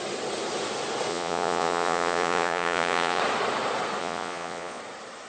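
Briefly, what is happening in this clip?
Ocean surf.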